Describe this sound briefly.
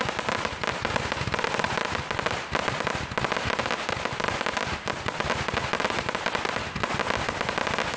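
672-shot firework candle barrage firing: a couple of single shots.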